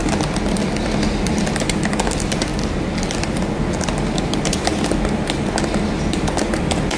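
Fingers typing on a MacBook laptop keyboard: a faint, quick, irregular run of key clicks, with one louder click about six and a half seconds in.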